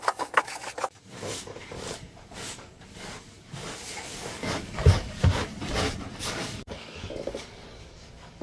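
Bristle broom sweeping debris across carpeted stair treads, a run of quick scratchy brush strokes. Two dull thumps a little past the middle.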